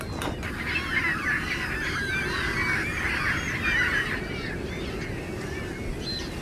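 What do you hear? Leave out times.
A flock of birds calling.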